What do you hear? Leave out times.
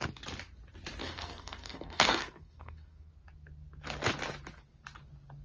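Plastic zip-top bag of wax melts crinkling and clicking as it is handled and opened, with a few louder rustles.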